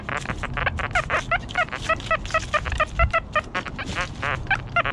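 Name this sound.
metal detector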